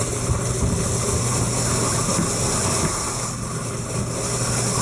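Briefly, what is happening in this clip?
A clear acrylic BB-8 sphere turning on the heavy-duty transfer wheels of its test stand, driven from inside by omni-wheels.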